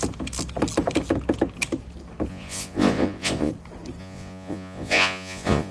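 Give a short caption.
Irregular clicks, rattles and knocks of a seat belt pretensioner being worked loose and pulled free after its bolt is out.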